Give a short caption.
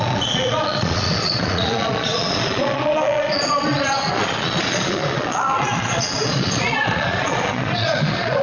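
Many voices talking and calling out in an echoing gymnasium, with a basketball bouncing on the hardwood court.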